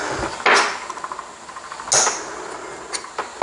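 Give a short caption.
Casino chips clicking and clacking as they are picked up and set down on a felt craps layout.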